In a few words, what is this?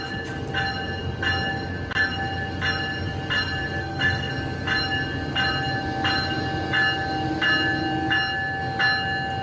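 locomotive bell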